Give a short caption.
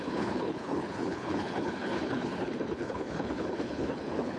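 Freight cars of a CN manifest train rolling past at close range, tank cars among them: a loud, steady rumble and clatter of steel wheels on the rails that carries on without a break.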